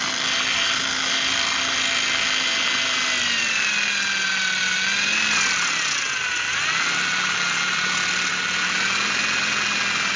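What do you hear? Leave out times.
Electric drill running continuously as its bit grinds into a glass bottle: a steady motor whine whose pitch shifts a few times.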